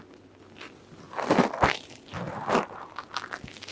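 Fingertips kneading and rubbing through dry hair on the scalp during a head massage, giving crackly rustling in irregular swells, with a few sharp crackles near the end.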